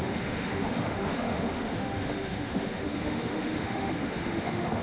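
Steady rumble and road noise of a moving vehicle, an even noise with no breaks.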